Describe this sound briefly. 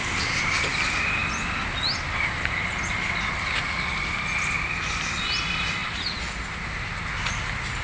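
Outdoor ambience: birds give short rising chirps a few times over a steady low rumble, with a faint drawn-out tone that slowly rises in pitch in the background.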